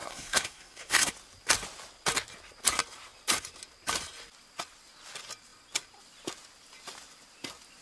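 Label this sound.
hoe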